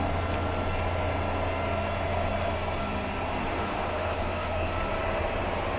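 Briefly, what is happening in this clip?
Interior of a SICCAR 177 city bus on the move: its diesel engine running steadily with a low drone and a steady whine, over road and body noise.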